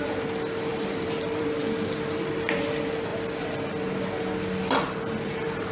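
Cooking oil heating in a nonstick frying pan on a gas burner, with a steady hum and hiss underneath. Two sharp pops come about two and a half and four and a half seconds in, and a few smaller crackles near the end, as the oil gets hot enough for the mustard seeds.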